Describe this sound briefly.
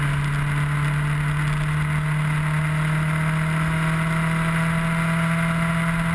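Kawasaki ER-6f motorcycle's parallel-twin engine running at a steady cruise, over a constant rush of wind.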